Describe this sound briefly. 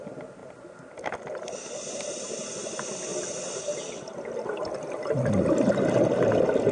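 Scuba diver breathing through a regulator underwater. A faint hiss on each inhale alternates with louder rumbling bursts of exhaled bubbles, over several breaths.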